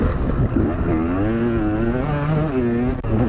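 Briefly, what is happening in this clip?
Dirt bike engine revving up and down as it is ridden, its pitch rising and falling several times with the throttle.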